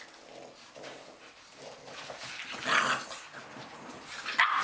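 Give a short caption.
An adult English bulldog and a bulldog puppy play-fighting, growling and grunting at each other.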